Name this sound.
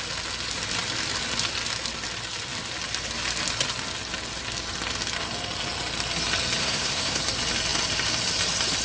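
simmering stew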